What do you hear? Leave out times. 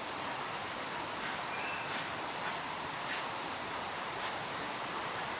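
Cicadas droning steadily in a high, unbroken chorus.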